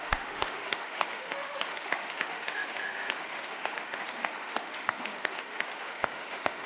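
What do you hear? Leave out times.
Audience applauding: a steady mass of clapping with sharper single claps close by standing out.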